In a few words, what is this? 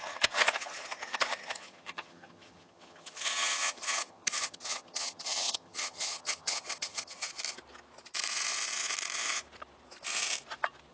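welder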